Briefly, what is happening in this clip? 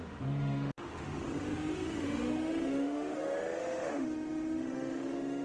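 Performance car engines accelerating hard: the revs climb, drop at each gear shift and climb again.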